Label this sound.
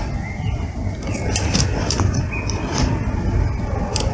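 soldering iron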